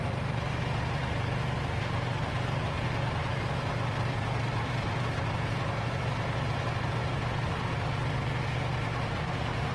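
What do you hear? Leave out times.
6.5 HP single-cylinder petrol engine driving an FFC-15 grain mill.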